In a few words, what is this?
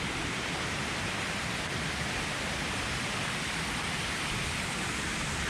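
stream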